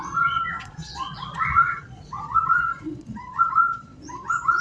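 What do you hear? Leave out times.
Small birds chirping in the background: runs of short, quick chirps repeated throughout.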